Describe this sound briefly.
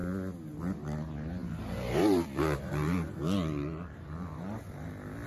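Dirt bike engine revving, its pitch rising and falling in repeated sweeps.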